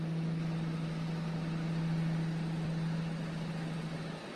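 John Deere 8320R tractor's six-cylinder diesel engine running at a steady low drone as the tractor drives slowly across gravel, the drone dipping briefly near the end.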